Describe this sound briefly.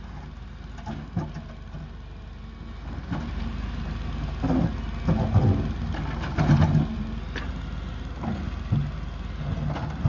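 JCB tracked excavator's diesel engine running steadily, with repeated louder spells of working noise and sharp knocks and scraping as the bucket digs into earth and rubble.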